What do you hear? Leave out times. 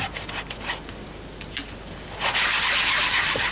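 A hand rubbing and scratching across the surface of a framed picture: a few short strokes.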